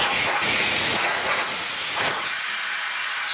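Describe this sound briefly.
CNC plasma table's stepper motors whine briefly as the gantry moves the torch into position.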